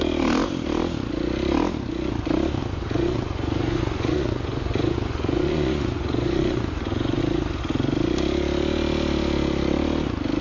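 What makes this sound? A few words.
motorcycle engine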